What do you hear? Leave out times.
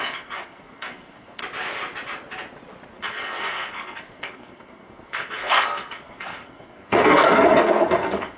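Barbell bench press reps.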